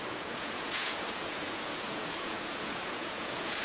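Steady rushing outdoor noise with no distinct tones, broken by two brief louder hisses, one about a second in and one near the end.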